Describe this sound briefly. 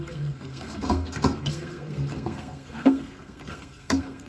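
A metal spatula scrapes and knocks against a large metal kadai as chicken pieces in masala are stirred and turned. The pan sizzles underneath.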